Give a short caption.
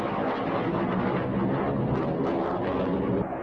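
MiG-21UM jet trainer's Tumansky R-13-300 turbojet heard from below as the aircraft manoeuvres in a flying display: loud, continuous jet noise.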